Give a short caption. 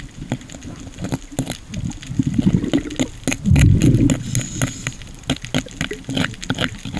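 Underwater breathing through a diving regulator.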